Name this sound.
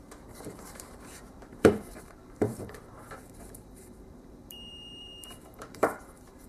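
multimeter beep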